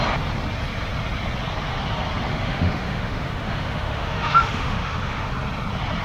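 Steady low rush of wind on the microphone and breaking surf, with one brief, short high sound about four and a half seconds in.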